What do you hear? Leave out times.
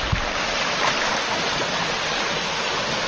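Steady rush of a stream or waterfall, with a few scattered clicks and knocks over it.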